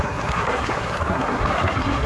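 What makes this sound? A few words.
rain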